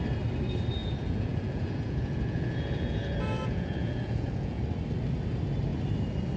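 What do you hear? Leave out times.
Steady rumble of busy road traffic at a city intersection, with motor-vehicle horns honking several times.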